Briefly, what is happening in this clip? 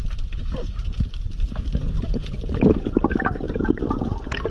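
Underwater sound: a low water rumble on the microphone with scattered clicks.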